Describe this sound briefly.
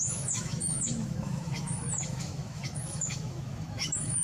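Baby macaque crying.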